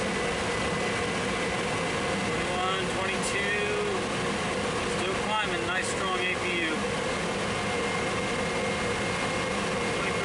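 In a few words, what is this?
jet engine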